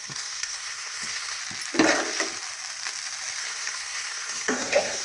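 Hakka noodles and vegetables sizzling steadily in a hot kadhai (wok) as they are tossed with metal tongs. Short clicks and scrapes of the tongs against the pan run through it, with two louder scrapes a few seconds apart.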